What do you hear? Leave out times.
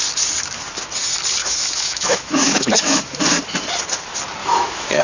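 Aerosol spray-paint can hissing in many short bursts.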